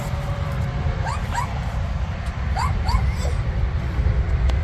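A dog giving short high-pitched yips that rise in pitch, in quick pairs: about a second in, about three seconds in, and again at the very end. A steady low rumble runs underneath.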